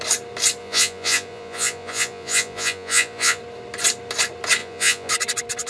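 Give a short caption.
A pocket-knife blade, held sideways, scraped over and over along the hand-sawn edge of a polycarbonate tube to shave off the rough burr.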